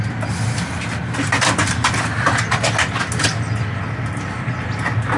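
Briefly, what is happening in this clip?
Scattered light clicks, knocks and scrapes of a metal rod being worked through a funnel into a boat transom freshly filled with pourable transom compound, over a low steady hum.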